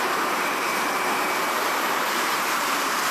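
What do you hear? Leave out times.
Garuda Indonesia Airbus A330 jet engines running on a wet runway: a loud, steady roar with a faint whine drifting in pitch now and then.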